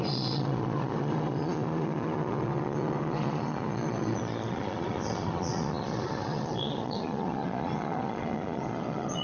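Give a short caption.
Outdoor nature ambience: scattered short bird chirps and calls over a steady soft background hiss.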